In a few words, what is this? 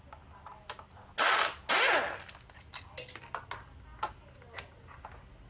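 impact wrench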